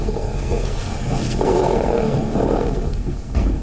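Asiatic lions giving low, muffled roaring calls that swell in the middle and ease off near the end.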